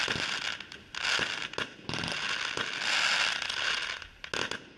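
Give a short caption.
Fireworks display.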